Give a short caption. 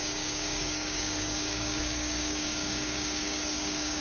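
Pressurized water jet of a roof-cleaning machine spraying onto corrugated roof sheets.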